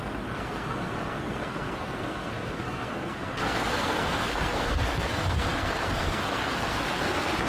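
Hot spring water pouring and splashing into a soaking pond: a steady rushing noise that steps louder about three and a half seconds in and again near the end.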